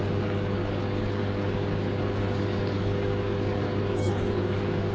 Berlin, Hamburger Bhf, exhibition - berlin, hamburger bhf, exhibition
Inside the right wing of the exhibition building on the first floor. The sound of the Ikeda exhibition db and visitors walking around - here the black room.
soundmap d - social ambiences, art places and topographic field recordings
7 February 2012, 15:31